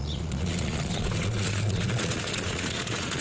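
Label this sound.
tissue paper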